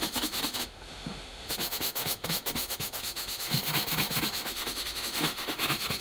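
A shoe brush buffing off boot polish that has been left to set on an army boot, in quick, even back-and-forth strokes, several a second. The brushing pauses briefly about a second in, then resumes.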